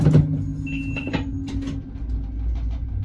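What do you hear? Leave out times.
AKN VTA diesel railcar standing at the platform with its engine running as a steady hum.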